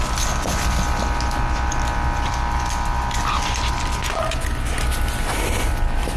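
A dog moving about on grass with a stick in its mouth: faint light clicks and rustles. A faint steady tone runs in the background for the first four seconds or so.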